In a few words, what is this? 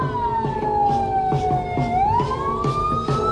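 siren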